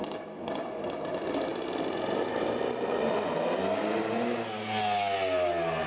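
1981 Kawasaki KX250's two-stroke single-cylinder engine revving as the motocross bike is ridden, its pitch rising and falling with the throttle, and loudest about five seconds in as the bike swings close.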